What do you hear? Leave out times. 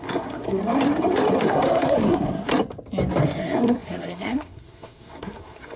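Electric sewing machine stitching a straight seam.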